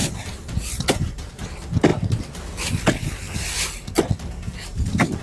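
A hoe chopping into dry earth in a steady digging rhythm, about one strike a second, each a dull thud with a sharp edge.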